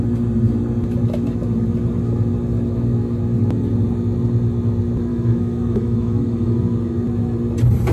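Steady low machine hum, with a sharp knock about a second before the end.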